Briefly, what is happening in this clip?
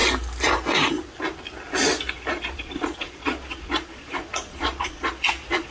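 Close, quiet eating of spicy rosé maratang noodle soup: noodles slurped several times in longer bursts, between steady wet chewing and smacking mouth sounds, with small clicks of wooden chopsticks and spoon.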